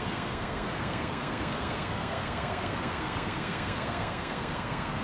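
Loud, steady rush of a powerful waterfall running fast and swollen with monsoon rain.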